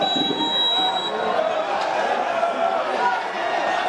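Continuous overlapping voices of people talking and calling, with one steady, high whistle blast of about a second starting just after the start.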